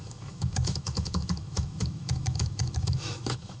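Computer keyboard typing: a quick, irregular run of key clicks as a short phrase is typed.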